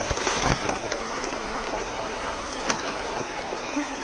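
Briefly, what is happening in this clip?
A river flowing, with irregular splashes of feet wading through the shallow water.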